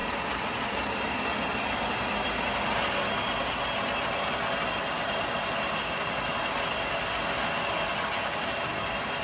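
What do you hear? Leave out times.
1969 Davenport Model B 3/4-inch five-spindle automatic screw machine running: a steady mechanical din with several high, steady whining tones.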